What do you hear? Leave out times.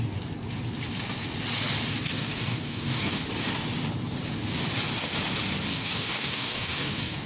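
Rustling, crinkling and crunching as dry grave debris, rotted coffin cloth and a plastic bag are handled by hand, with sharp crackles and clicks through the first part.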